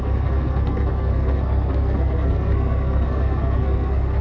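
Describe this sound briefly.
Scania R580's 16-litre V8 diesel idling steadily in neutral, heard from inside the cab as an even, deep drone.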